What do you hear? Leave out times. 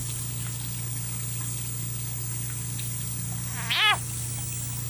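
Leopard frog's distress scream while a ribbon snake swallows it.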